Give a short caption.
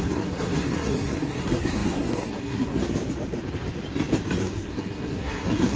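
Freight train of tank cars and covered hoppers rolling past close by: a steady rumble of steel wheels on rail, with repeated clicks as the wheels pass over rail joints.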